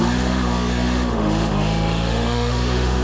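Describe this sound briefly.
ATV engine revving in water.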